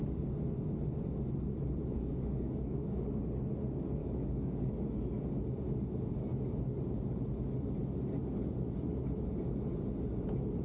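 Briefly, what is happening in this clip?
Steady low drone of a turboprop airliner's engines and propellers, heard from inside the cabin as the aircraft rolls on the ground.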